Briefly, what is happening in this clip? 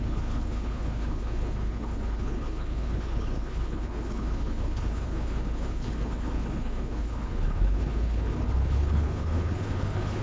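Steady low traffic rumble.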